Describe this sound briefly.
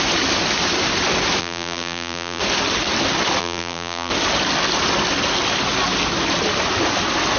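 Steady rushing hiss of swimming-pool water, moving and lapping without a break.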